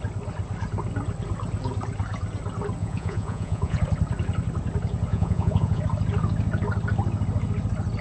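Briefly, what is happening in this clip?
Flowing river water trickling steadily along a reedy bank, over a steady high-pitched hiss.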